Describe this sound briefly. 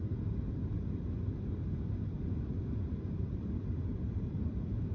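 Steady low rumble of a Boeing 737-700's CFM56-7B engines and rushing airflow heard inside the passenger cabin on final approach, flaps extended.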